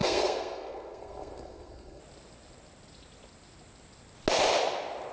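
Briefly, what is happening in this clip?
Three gunshots from a Ruger P89DC 9 mm pistol.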